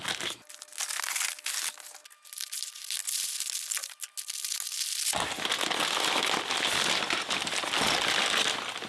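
A USPS Priority Mail envelope torn open by hand, and plastic-bagged items and small cardboard boxes pulled out of it, with crinkling and rustling of paper and plastic. There is a quieter stretch near the start, and the densest crinkling comes in the last few seconds.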